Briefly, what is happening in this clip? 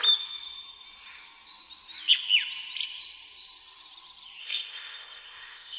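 Songbirds chirping and singing: repeated bursts of short, high chirps and quick descending trills.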